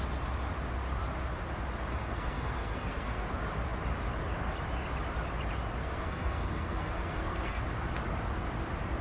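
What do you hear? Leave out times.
Steady low rumble of distant traffic across open fields.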